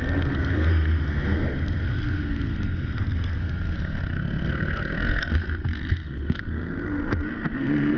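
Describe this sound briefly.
Motocross bike engine, heard close up from the rider's helmet, revving up and dropping back again and again as the rider accelerates, shifts and rolls off around the track.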